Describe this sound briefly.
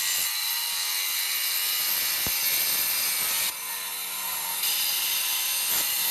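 Boda brushless twin-blade wall chaser running steadily with its blades in a brick wall, cutting a groove.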